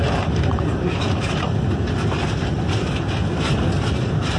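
Steady low rumble of a RailJet passenger coach running on the rails, heard from inside the coach, with a few faint ticks.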